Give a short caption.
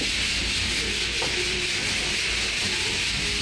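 Drilling from a power drill.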